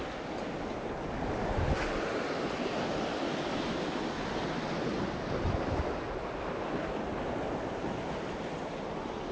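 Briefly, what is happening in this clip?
Sea waves breaking and washing over shoreline rocks, swelling and easing, with wind buffeting the microphone.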